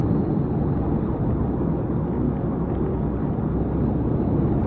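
Steady road noise inside a patrol car driving at highway speed: engine, tyre and wind noise running evenly, heaviest at the low end.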